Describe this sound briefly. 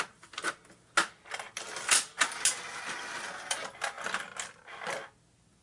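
VHD video disc player's loading mechanism, cover off: a string of clicks and clacks as the disc cartridge is pushed into the front slot.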